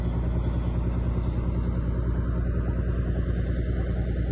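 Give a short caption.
Armoured military vehicles driving past, engines running.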